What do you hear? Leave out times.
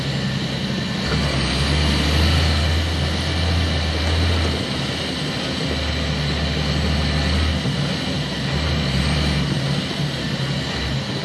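Cummins ISC diesel engine of a 1999 Nova Bus RTS heard from the back of the bus, pulling hard several times, its note stepping up and down as the ZF automatic gearbox shifts. A high whine rises with each pull and falls away as the power comes off.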